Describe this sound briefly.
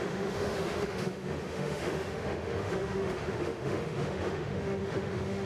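Covered hopper cars of a freight grain train rolling steadily past close by: a continuous rumble of steel wheels on rail, with repeated clicks as the wheels cross rail joints.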